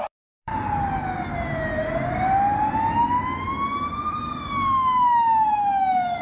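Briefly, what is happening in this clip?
Emergency vehicle sirens on the fast yelp setting.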